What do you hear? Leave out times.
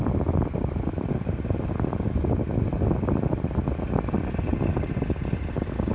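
Wind buffeting the microphone over the low, steady engine rumble of passing cargo ships.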